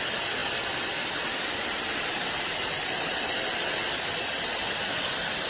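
Analogue television static: a steady white-noise hiss, the sound of a TV tuned to no station.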